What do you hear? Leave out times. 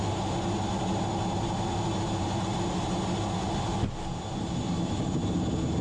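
Fighter jet's engines running at high power, heard inside the cockpit as a steady rumble with a high whine.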